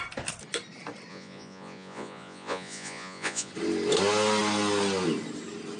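Light clicks and taps of a pencil and steel square being set down and drawn along a wooden board. About four seconds in, a motor runs loudly for about a second and a half, its pitch dipping and rising.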